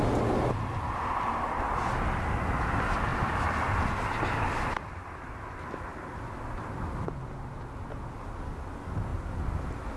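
Boeing 787-9 jet airliner engines heard as a steady rushing hum with a low rumble. The sound changes abruptly about half a second in and again about four and a half seconds in, then turns quieter with the airliner far off on final approach.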